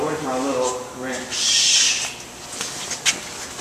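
A man's drawn-out wordless 'uhh' for about a second, then a short hiss, then a couple of light metallic clicks near the end as a wrench is taken up to loosen a nut on a brake lathe.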